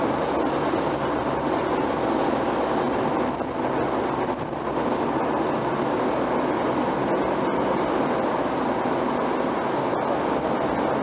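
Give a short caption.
Steady tyre, road and engine noise inside a car cabin driving at motorway speed.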